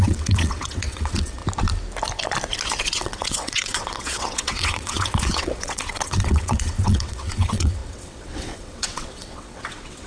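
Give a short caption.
A Welsh corgi eating rice-cake and dumpling soup from a ceramic bowl right at the microphone.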